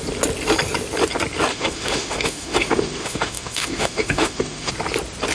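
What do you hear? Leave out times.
Close-miked chewing of a mouthful of crisp iceberg-lettuce chicken salad: many short, wet crunches and crackles throughout.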